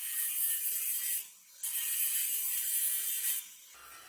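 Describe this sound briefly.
Small angle grinder grinding steel and throwing sparks.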